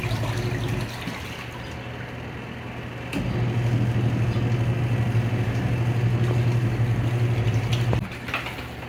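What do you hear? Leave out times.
Small portable top-loading washing machine agitating a load of laundry.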